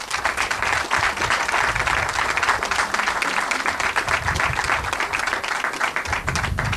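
Small seated audience applauding, the clapping thinning out shortly before the end.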